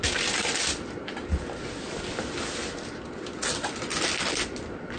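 Rustling and crackling of a rolled diamond-painting canvas being handled and unrolled, its sticky adhesive surface and cover film crinkling in two short bursts: one right at the start and another about three and a half seconds in.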